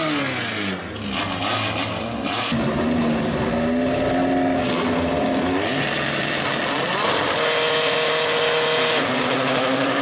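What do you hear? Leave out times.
Volkswagen Gol drag-race car engines.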